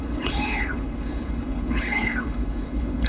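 Grey tabby cat meowing three times, about a second and a half apart, each call rising and then falling in pitch.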